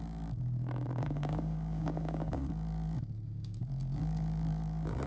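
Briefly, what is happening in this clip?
Aiwa 5.25-inch woofer in a small cardboard box playing loud bass notes that step between a few low pitches in a repeating pattern. The cardboard box buzzes and rattles along with the bass, and the rattle drops out briefly several times.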